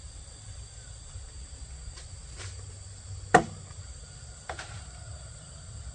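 Steady high-pitched insect chorus, with a few sharp knocks; the loudest knock comes about three and a half seconds in.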